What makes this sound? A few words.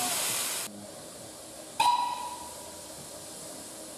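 steam locomotive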